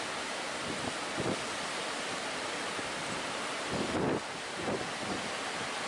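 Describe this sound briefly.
Atlantic surf breaking on a sandy beach, a steady rushing wash, with wind buffeting the microphone in a few short gusts.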